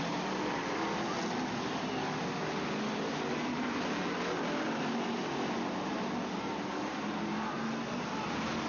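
A pack of BriSCA F1 stock cars racing round an oval track, their V8 engines running loud and steady together.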